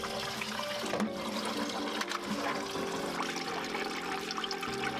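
Green engine antifreeze gushing in streams from freshly cut bus heater hoses and splashing steadily into a plastic bucket below.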